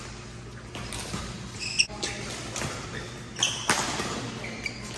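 Badminton rally: a few sharp racket strikes on the shuttlecock, the loudest about two seconds in, with court shoes briefly squeaking on the floor between them.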